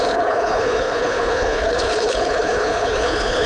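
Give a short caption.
Steady whine of an RC scale construction model's hydraulic pump.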